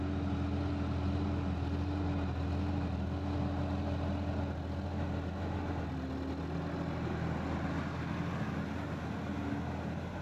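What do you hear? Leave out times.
Sonalika DI-50 RX tractor's diesel engine running steadily under load while its rotary tiller churns through flooded paddy mud. The engine sound grows louder as the tractor comes closer.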